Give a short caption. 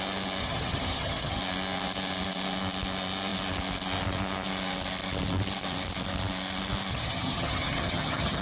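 MIG welding arc crackling and hissing steadily over a steady low hum as an automatic welder lays a circular seam on a piston rod.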